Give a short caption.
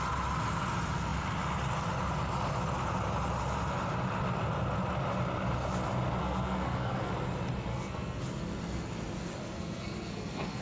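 Lockheed C-130 Hercules turboprop engines droning steadily with spinning propellers as the aircraft taxis, over a broad rush of jet engine noise.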